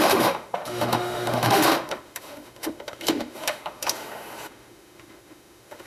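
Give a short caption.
Electric sewing machine stitching a seam through folded fabric.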